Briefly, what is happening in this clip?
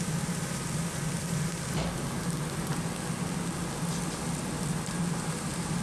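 Thick tomahawk and T-bone steaks sizzling on a hot grill grate over live fire: a steady sizzle with scattered sharp pops and crackles, over a steady low hum.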